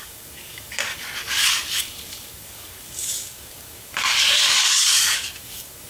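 A metal ruler scraping spilled tiny beads across a cutting mat: a sharp tick about a second in, a few short scrapes, then a longer scrape about four seconds in.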